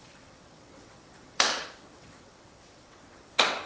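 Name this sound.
hand clap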